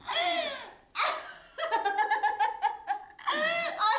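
A woman laughing heartily in about four peals, the longest a quick run of 'ha-ha's in the middle.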